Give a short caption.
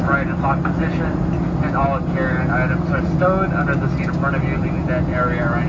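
Steady cabin drone of a Boeing 737-700 in flight, the low rumble of its CFM56-7B engines and rushing airflow, heard from a window seat beside the wing.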